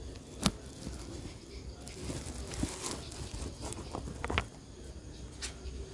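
A large dog nuzzling against the phone close to its microphone: rustling and scraping with scattered clicks. The loudest is a sharp click about half a second in, and there is a breathy hiss around two to three seconds in.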